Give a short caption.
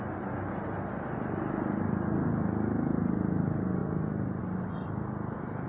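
Motorcycle engine running while riding through city traffic, under a steady rush of wind and road noise.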